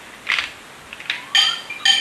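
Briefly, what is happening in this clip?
Plastic Square-1 puzzle being turned by hand: its layers click and clack in irregular bursts, with a few sharper, ringing snaps as slices flip.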